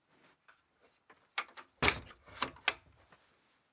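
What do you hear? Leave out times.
Wooden smokehouse door being swung shut: a series of wooden knocks and thuds.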